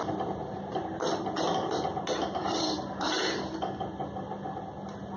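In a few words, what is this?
spatula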